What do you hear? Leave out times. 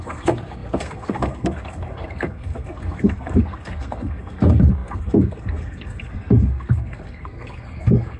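Small waves lapping and slapping against the hull of an Ilur sailing dinghy under way, with a steady gurgle of water along the side and irregular sharper slaps.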